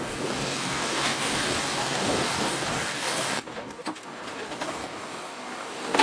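Wind and breaking sea rushing steadily past a sailboat at night, cutting off suddenly about three and a half seconds in. Then the quieter cabin of the boat in heavy following seas, with scattered knocks that turn into a rapid series of loud knocks and bangs near the end.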